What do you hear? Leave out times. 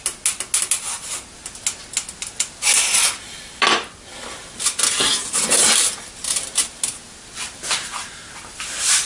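Small steel saw-set gauge clicking and scraping against the teeth of a one-man crosscut saw blade as it is moved from tooth to tooth, checking the set of each tooth. It makes irregular light metal clicks with a few short scrapes.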